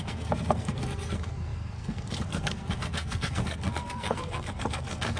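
Knife cutting into a charred aluminium-foil packet on a wire grill rack: a rapid, irregular run of foil crinkles and sharp clicks, over a steady low hum.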